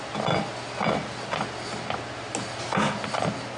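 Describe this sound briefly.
Snowmobile secondary-clutch belt-change tool being turned out by hand, letting the clutch sheaves close back onto a newly fitted drive belt. It makes a series of light metallic clicks and knocks.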